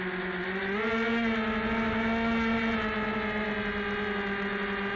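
Electric motor and propeller of a small RC trainer airplane running in flight, heard close up from a camera taped to the airframe: a loud, steady buzzing whine that sits lower at first, rises about a second in, then holds.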